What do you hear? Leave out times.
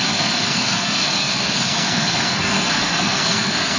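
Eurocopter AS 365 Dauphin helicopter running on the ground with its main rotor turning: a steady turbine whine with high, even tones over the rush of the rotor, holding at one level.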